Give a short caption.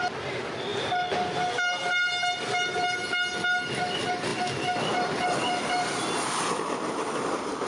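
A horn sounds a held note.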